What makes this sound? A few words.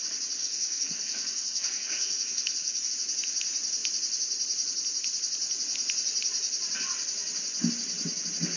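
insects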